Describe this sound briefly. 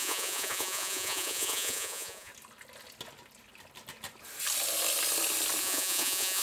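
Kitchen tap running into a pot of cooked rice vermicelli noodles in a stainless steel sink as they are rinsed.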